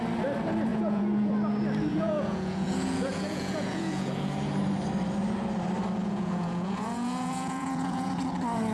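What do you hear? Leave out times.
Several race car engines running hard in a dirt-track race, their notes rising and falling through the gears as the cars accelerate and lift off, overlapping with no pause.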